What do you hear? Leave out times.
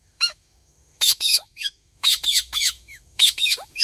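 Rose-ringed parakeets calling.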